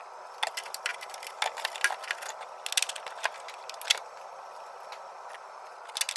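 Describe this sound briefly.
Irregular clicks, rattles and scrapes of a NOx sensor's wiring connector being plugged in and its harness pressed into plastic clips under a car, over a steady faint hum.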